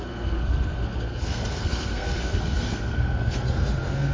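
JR 209 series (500 subseries) electric commuter train heard from inside the car: a steady low rumble with a thump at the start, then a low traction-motor tone that comes in about two and a half seconds in and rises as the train begins to pull away.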